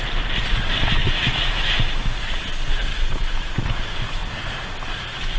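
Cyclocross bicycle ridden fast over a bumpy dirt and grass course, heard from a camera mounted on the bike: a steady low rumble and wind noise with irregular knocks and rattles as the wheels hit the bumps.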